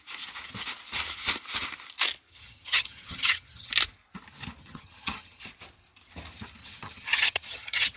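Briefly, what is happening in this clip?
Corn husks and a plastic mesh sack rustling and crinkling in quick, irregular crackles as harvested ears of corn are packed into the sack by hand.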